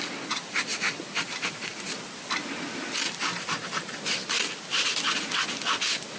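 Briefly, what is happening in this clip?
Pen scratching on paper in quick, irregular short strokes as lines are drawn, faint overall.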